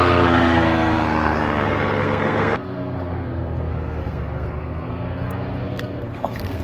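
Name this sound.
paramotor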